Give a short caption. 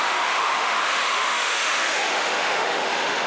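F-18 Hornet's twin jet engines running at full power on a steam catapult, a loud, steady noise.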